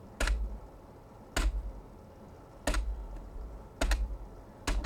Sound effects > Objects / House appliances
COMTelph-Blue Snowball Microphone, CU Landline Pushbutton, Buttons Pushed Nicholas Judy TDC
Buttons being pressed from a landline pushbutton telephone. Singles and multiples.
multiple, foley, Blue-Snowball, buttons, button, phone, landline-pushbutton-telephone, pushbutton, telephone, Blue-brand, landline, press, single